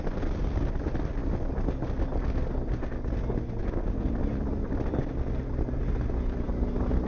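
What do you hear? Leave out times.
Motorcycle engine running steadily while riding at road speed, with wind rushing over the helmet-mounted microphone.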